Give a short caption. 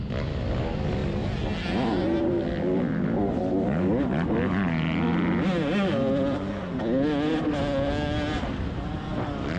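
Several dirt bike engines revving up and down, overlapping as the bikes ride past on a motocross track, with wind on the microphone throughout.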